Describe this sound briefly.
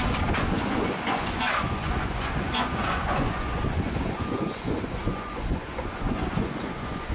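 Heavy diesel dump trucks and a wheel loader running. Rock and dirt clatter as loads slide off raised dump beds.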